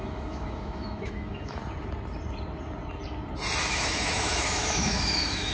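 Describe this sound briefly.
Transperth A-series electric train pulling into the platform: a low running rumble.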